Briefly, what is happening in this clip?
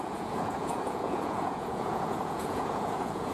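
WAP4 electric locomotive's horn sounding two blasts.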